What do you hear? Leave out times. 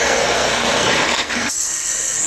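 Drill press boring into the wood of a box frame, a dense, loud grinding whir.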